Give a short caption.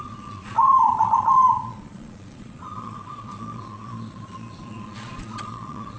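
Zebra dove (perkutut) cooing.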